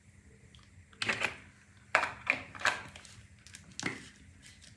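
Short knocks and clicks of small objects being handled and set down, five in all over about three seconds.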